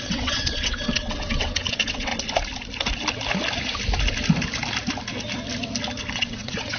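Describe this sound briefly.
Water trickling and pouring steadily.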